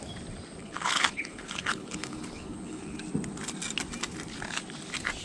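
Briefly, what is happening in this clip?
Handling noise from fishing line being worked by hand.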